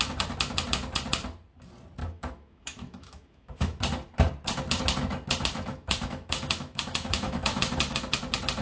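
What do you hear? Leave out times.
Brigitte portable manual typewriter being typed on: fast runs of sharp key and typebar strikes in several long bursts, broken by short pauses.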